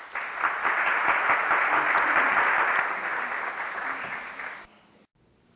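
Applause, many hands clapping at once in a dense, steady patter that cuts off abruptly about five seconds in.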